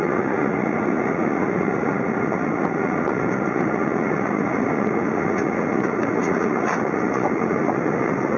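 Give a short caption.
Steady roar of engine and airflow noise heard inside the cabin of a Boeing 767-400ER descending on approach, with a few faint clicks.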